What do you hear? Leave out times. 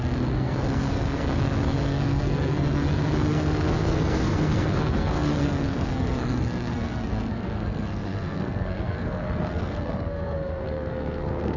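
Electric motor and propeller of an E-flite Apprentice S trainer RC plane, heard from its onboard camera: a steady whine in flight with rushing air.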